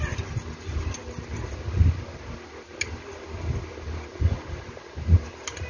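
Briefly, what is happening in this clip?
Hand scraper working over the engine block's water-pump mounting face, scraping off old gasket material in short, irregular strokes with knocks of metal on metal.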